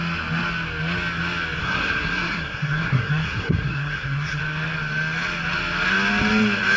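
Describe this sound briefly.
Snowmobile engine running hard through deep powder snow, its pitch rising and falling as the throttle is worked, over a steady high whine.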